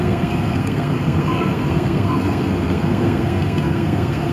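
Steady cabin noise inside an Airbus A380 on approach: a low, even drone of engines and rushing air, heard from a seat over the wing.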